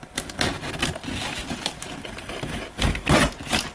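Packing tape being picked at and peeled off a cardboard shipping box, with scattered crackles and crinkling, and a louder burst of tearing and handling noise about three seconds in.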